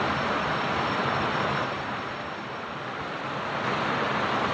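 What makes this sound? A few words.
stream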